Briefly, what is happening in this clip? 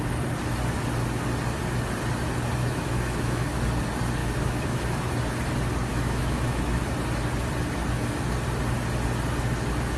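Steady electric hum of aquarium pumps with an even hiss of circulating water, unchanging throughout.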